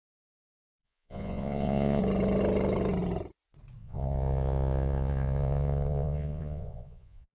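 An elephant calling twice: a loud call lasting about two seconds, then after a short pause a longer, deeper one that fades away.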